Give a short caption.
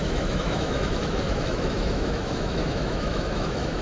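Steady, even background noise of a large exhibition hall, with no single sound standing out.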